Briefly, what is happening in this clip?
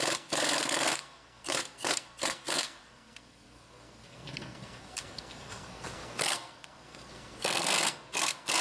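Pneumatic impact wrench run in short trigger bursts, loosening the bonnet nuts of a 4-inch mud gate valve.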